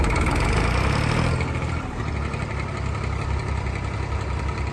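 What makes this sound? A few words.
tractor engine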